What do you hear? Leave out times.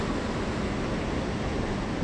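Steady wind rumbling and buffeting on the microphone, over the rush of a flowing river.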